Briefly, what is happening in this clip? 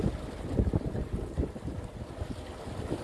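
Wind buffeting the microphone aboard a sailboat under way, in uneven gusts.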